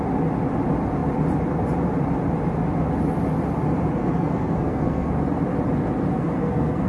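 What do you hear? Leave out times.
Steady rumble and rush of a jet airliner's cabin: engine and airflow noise heard from inside the plane, even and unchanging throughout.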